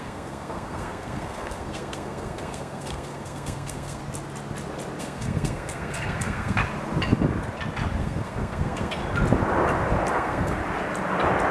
Sound effects > Other mechanisms, engines, machines
SWEARINGEN METROLINER Flyby 150Mts close.
Swearingen Metroliner N770TR Sierra West Airlines flyby, 150Mts close, last 2.77 miles for land procedure. Recorded with SONY IC Recorder. Mod. ICD-UX560F